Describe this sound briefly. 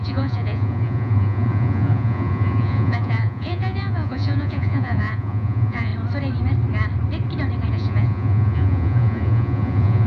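Interior running noise of a 200 series Tohoku Shinkansen car at speed: a steady, loud low rumble, with indistinct speech over it.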